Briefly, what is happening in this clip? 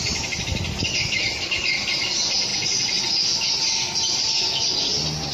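Steady, high-pitched chirring of insects in the surrounding trees, with a few brief low rumbles.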